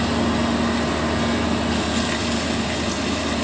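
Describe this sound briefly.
Small coffee-processing machine running steadily: a constant motor hum under an even whirring, rushing noise.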